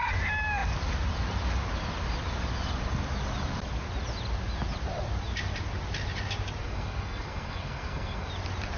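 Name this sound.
rooster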